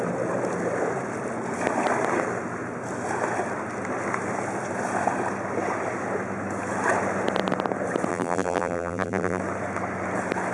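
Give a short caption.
Jet ski engine running at speed across open water, a steady drone that wavers up and down in pitch in the later part as the throttle changes. The rush of its spray runs under it.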